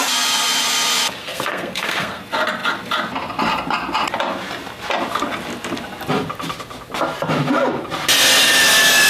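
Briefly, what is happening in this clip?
Woodworking tool sounds: wood being handled and worked by hand.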